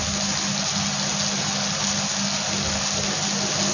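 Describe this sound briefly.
Chopped tomatoes and spice masala sizzling steadily in hot oil in a non-stick wok as they sauté, an even hiss with a faint steady low hum underneath.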